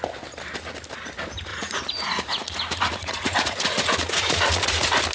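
Hoofbeats of a ridden Pure Spanish stallion moving briskly on a sand arena, a quick run of soft thuds that grows louder as the horse comes closer.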